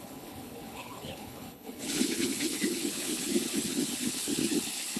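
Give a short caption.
Onions and spices frying in hot oil in an aluminium pot, sizzling, while a flat spatula stirs and scrapes against the pot in quick irregular strokes.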